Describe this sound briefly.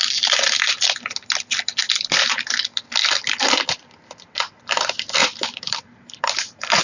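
A foil baseball-card pack being torn open and its wrapper crinkled by hand, in irregular crackling bouts with short pauses.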